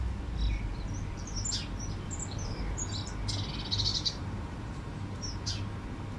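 Wild birds chirping and calling faintly outdoors: scattered short high chirps and quick downward whistles, with a rapid buzzy trill about three and a half seconds in.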